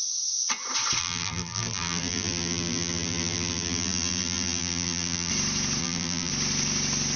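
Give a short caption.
A steady high-pitched hiss.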